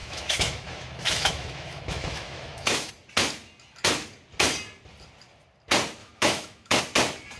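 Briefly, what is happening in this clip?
Rapid gunfire from a semi-automatic firearm on a match stage, about three dozen sharp shots, mostly in quick pairs, with short pauses between strings.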